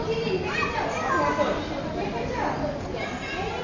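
Young children playing and vocalising, with a steady hubbub of other voices, children's and adults', mixed together.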